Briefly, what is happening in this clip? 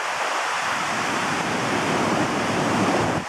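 Mountain stream rapids: white water rushing over rocks with a loud, steady rush.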